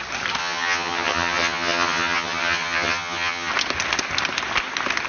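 Audience applauding, the clapping breaking out a moment in, just after the jazz band's final chord has died away.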